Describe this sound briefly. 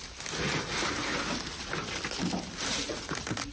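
Dry rat's nest material being pulled and handled.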